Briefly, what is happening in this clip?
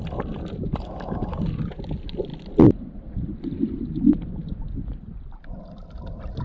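Muffled underwater sound of a camera moving through shallow seawater: irregular gurgling and sloshing of water against the camera housing.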